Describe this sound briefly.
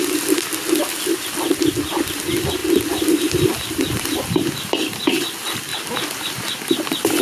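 Birds calling.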